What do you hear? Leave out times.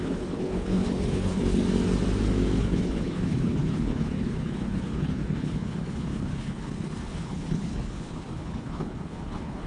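Street traffic with a motor vehicle's engine passing close by.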